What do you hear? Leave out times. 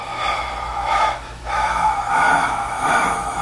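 A man breathing deeply and audibly in a slow costodiaphragmatic breathing exercise.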